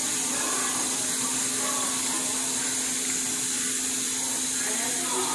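Steady hiss of rice and shredded chicken sizzling gently in a pan on the stove, with a faint low hum underneath.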